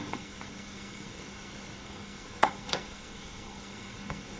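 Small plastic LEGO pieces being handled and pressed together: a few light clicks, the two loudest about a third of a second apart a little past the middle, over a faint steady hum.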